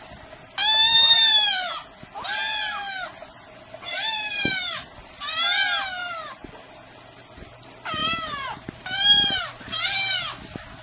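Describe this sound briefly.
Kittens meowing over and over.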